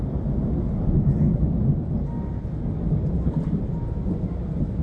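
Thunder rumbling low and long through a thunderstorm, swelling loudest about a second in, over a light hiss of rain.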